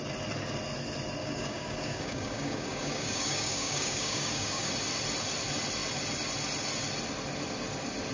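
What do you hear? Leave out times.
Metal lathe turning the steel rod of a hydraulic ejector cylinder while a cutting tool machines out a crack where the rod joins its eye, a continuous scraping cutting sound.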